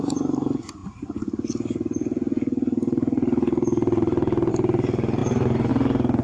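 A small engine running steadily nearby, a low pulsing drone that dips briefly about half a second in.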